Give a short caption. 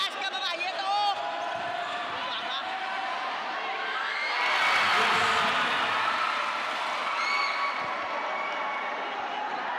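Crowd din in a packed gymnasium during a basketball game, with shouting voices, ball bounces and shoe squeaks on the court.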